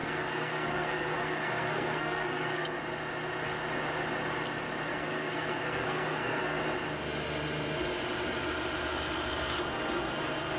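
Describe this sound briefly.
Anycubic i3 Mega 3D printer running a print.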